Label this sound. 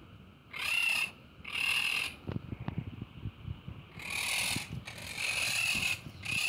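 parakeet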